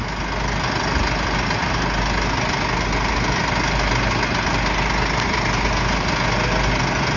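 Mercedes-Benz Sprinter van's diesel engine idling steadily.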